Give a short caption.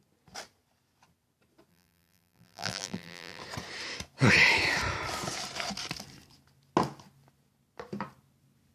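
Cardboard Priority Mail flat rate box being torn open by hand: the taped flap and cardboard rip and crackle in irregular bursts.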